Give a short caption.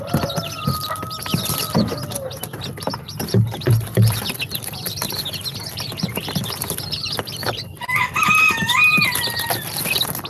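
Baby chicks peeping.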